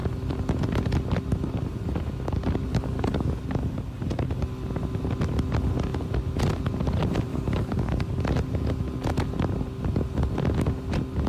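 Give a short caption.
Jonway YY350-9a motorcycle engine running steadily at freeway cruising speed, a constant drone with a steady hum. Heavy wind rushes and buffets over the microphone.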